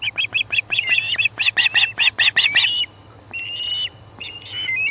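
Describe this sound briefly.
Ospreys calling: a rapid chattering burst.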